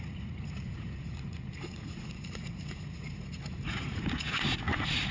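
Boat engine running with a steady low hum. About four seconds in, water splashes and sloshes along the hull, with two sharp knocks just after.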